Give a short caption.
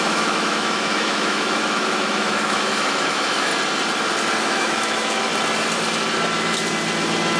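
Kubota B2261 compact tractor's diesel engine running steadily while the front-mounted Peruzzo Scorpion 1400A flail mower spins, mulching dry leaves and twigs.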